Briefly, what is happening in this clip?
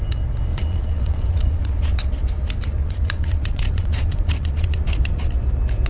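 Scissors cutting into a toy's head.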